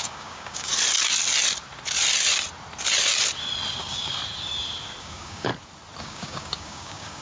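Four scraping strokes of a broom sweeping grit across brick pavers, each about half a second long, followed a couple of seconds later by a single sharp knock of a brick being set down.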